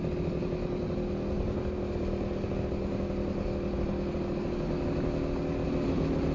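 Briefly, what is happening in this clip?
Motorbike engine running steadily during a ride.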